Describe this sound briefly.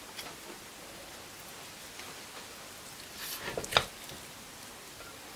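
Scattered scrapes and knocks of a wooden spoon against a stainless-steel pot and a ceramic plate as thick, stretchy cheese halva is scooped out and pushed onto the plate, with a low steady hiss between them.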